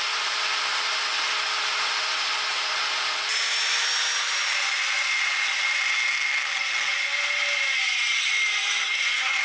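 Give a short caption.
Electric die grinder with a rotary burr running at high speed and grinding into a steel tube, a steady high whine over harsh grinding noise.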